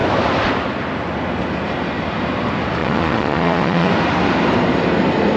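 Heavy rotator wrecker's diesel engine running steadily under load, driving the hydraulic boom and winch cables as a jackknifed semi trailer is lifted. The low drone grows a little louder about halfway through.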